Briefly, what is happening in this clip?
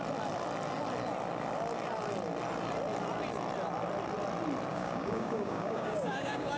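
Several small ketinting longtail boat engines of the 6–7 horsepower class racing at full throttle, blending into a loud, steady buzz whose pitch wavers up and down.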